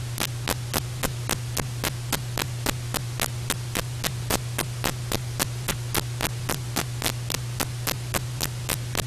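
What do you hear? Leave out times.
Steady electrical hum and static from the blank, unrecorded end of an old videotape.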